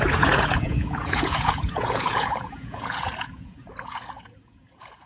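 Feet kicking and paddling in pool water: repeated sloshing splashes, about one or two a second, that fade out to silence near the end.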